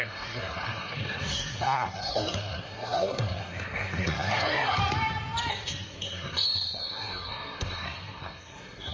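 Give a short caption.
Basketballs bouncing on a hardwood gym floor during a game, with players' and spectators' voices echoing in a large gym.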